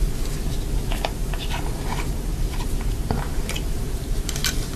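Scattered small clicks and scrapes of a glass Diamine ink bottle's screw cap being twisted off and handled, with a quick cluster of clicks near the end.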